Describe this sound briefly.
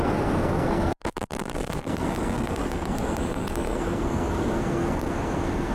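Yamaha MT-15's single-cylinder 155 cc engine running at a steady highway cruise, its note held level over a loud rush of wind and road noise.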